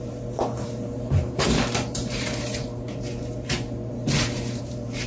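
Small plastic zip bags of diamond painting drills being set down one by one on a cloth-covered table: a few soft taps and crinkles, the loudest about one and a half seconds in. A faint steady hum runs underneath.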